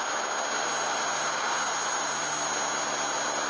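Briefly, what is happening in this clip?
Steady jet-turbine whine and rush from a parked Lockheed C-5B Galaxy, with a constant high-pitched whistle over it.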